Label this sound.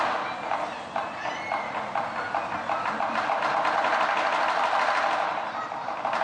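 crowd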